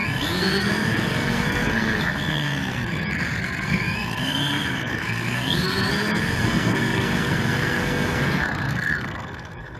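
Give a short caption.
Electric motor and drivetrain of a Helion Animus 18SC RC short-course truck whining, the pitch rising and falling as it speeds up and slows, over the rumble of its tyres on pavement.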